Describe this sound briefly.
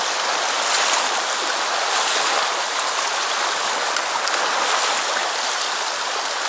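A shallow, rocky stream running steadily over stones, an even rush of water close to the microphone.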